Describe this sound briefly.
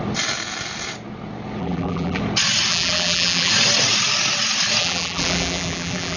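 Steel parts clinking and tapping in quick succession as a forged spring latch is worked in a vise.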